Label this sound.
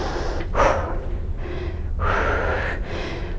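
breathing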